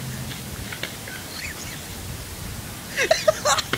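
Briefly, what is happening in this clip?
A goose and a dog scuffling: faint scattered rustles and short calls.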